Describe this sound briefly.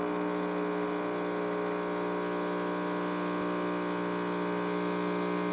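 Rancilio Silvia espresso machine's vibratory pump humming steadily while pulling an espresso shot.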